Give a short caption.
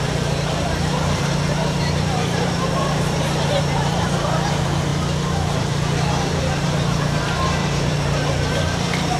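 Street crowd: many indistinct voices chattering over a steady low hum.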